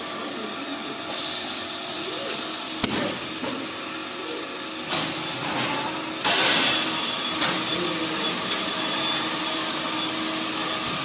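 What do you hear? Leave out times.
Steady machinery noise in a date-packing workshop, with a few sharp knocks and faint voices in the background.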